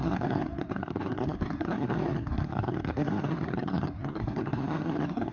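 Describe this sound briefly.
Dense barrage of aerial firework shells from a Vaccalluzzo display bursting in rapid succession, merging into one continuous rumble of bangs and crackle with no pauses.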